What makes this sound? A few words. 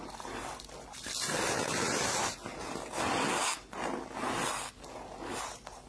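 ice eating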